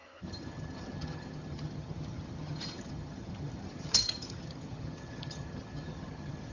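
Metal clinks and jingles, like dog collar tags, as two dogs wrestle, over a steady low rumble. One sharp clink about four seconds in is the loudest.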